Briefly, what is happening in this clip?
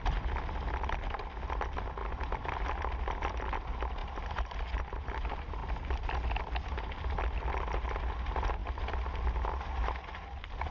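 Mountain bike ridden fast down a dirt trail: tyres rumbling over the ground, with frequent knocks and rattles from bumps, under heavy wind buffeting on the microphone.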